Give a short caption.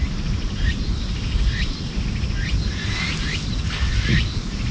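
Outdoor ambience.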